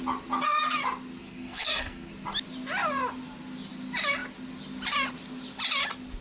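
Gray francolin calling: a series of short, harsh calls about one a second, several of them sliding down in pitch. A steady low hum runs underneath.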